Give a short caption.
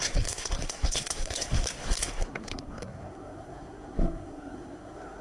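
Handling and rubbing noise on a body-worn camera's microphone as the wearer climbs out of a vehicle.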